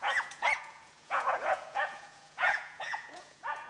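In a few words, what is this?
dog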